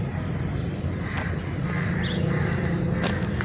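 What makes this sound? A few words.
animal calls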